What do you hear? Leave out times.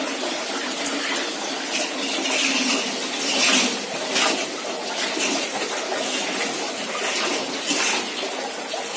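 Water running steadily.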